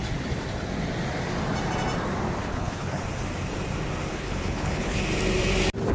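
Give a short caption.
Heavy trucks driving past on a highway, engine and tyre noise swelling and fading as each one goes by.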